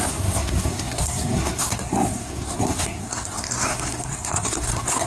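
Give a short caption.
Dwarf rabbits gnawing at a head of cabbage.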